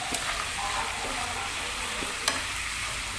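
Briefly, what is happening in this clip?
Pork-skin cracklings sizzling in a hot pan as they are stir-fried with fish sauce and sugar: a steady frying hiss with a few sharp ticks.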